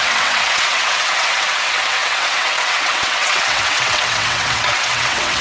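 Potatoes and green peas sizzling steadily in hot oil in a kadhai as chopped tomatoes go in, with a couple of light clicks past the middle.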